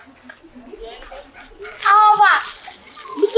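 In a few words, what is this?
voice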